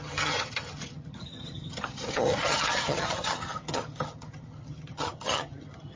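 Metal clanking and scraping as a sheet-metal oil drain tray is shifted into place under a car's oil pan for an oil change, with a run of sharp knocks, the loudest about two seconds in.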